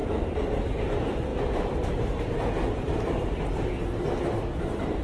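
JR Yamanote Line electric commuter train running alongside the platform at low speed: a steady, loud rumble of wheels and motors with a light rail clatter.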